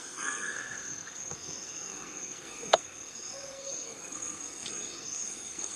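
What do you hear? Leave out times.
Tropical forest ambience.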